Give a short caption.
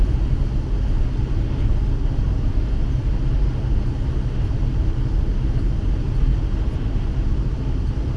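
Steady low rumble of a vehicle cruising on the highway, engine and road noise heard from inside the cab.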